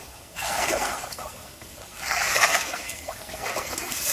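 Shallow pond water splashing and sloshing in two short bursts, about half a second and two seconds in.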